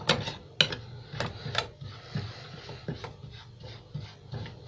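Metal spoon stirring dry powdered milk in a stainless steel saucepan as it toasts, scraping the bottom with irregular clicks where it knocks the pan's side.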